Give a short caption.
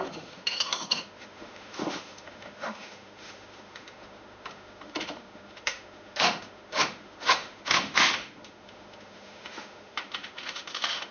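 Clicks and knocks of metal parts being handled and fitted together.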